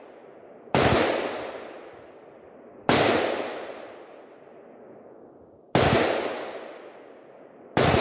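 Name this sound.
rifle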